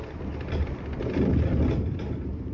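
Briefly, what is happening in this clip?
Road vehicle driving at speed on a highway.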